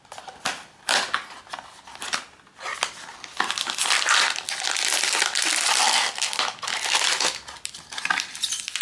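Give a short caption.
Crinkly plastic blind-box packaging being crumpled and torn open by hand. It comes in scattered bursts.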